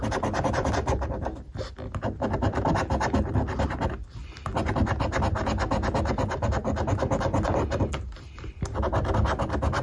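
Coin scratching the latex coating off a paper lottery scratchcard: quick rasping strokes in four runs, broken by short pauses.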